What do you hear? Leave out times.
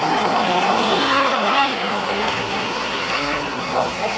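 Racing go-kart engine accelerating.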